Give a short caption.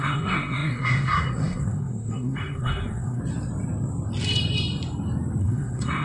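Birds chirping repeatedly.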